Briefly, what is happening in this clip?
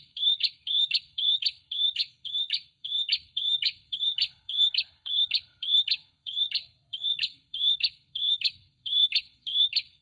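A caged tailorbird singing loud, sharp, high chirps.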